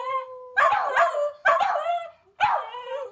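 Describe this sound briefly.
A dog howling in a string of more than a dozen short, wavering calls, many sliding down in pitch, with brief gaps between them.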